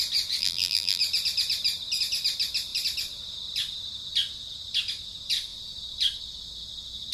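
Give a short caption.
Steady high-pitched insect drone with birds calling over it.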